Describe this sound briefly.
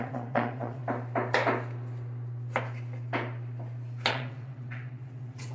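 A kitchen knife striking a plastic cutting board while mangoes are cut.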